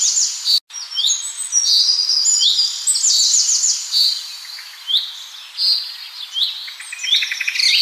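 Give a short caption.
Songbirds chirping and singing in rapid trills and short repeated notes, high-pitched and continuous.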